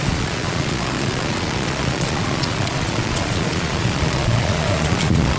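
Steady rain hiss with scattered sharp drop ticks. A few low thuds come in near the end.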